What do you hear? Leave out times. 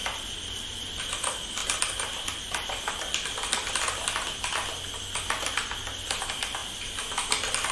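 Typing on a computer keyboard: irregular runs of clicking keystrokes, over a steady faint high-pitched whine and low hum.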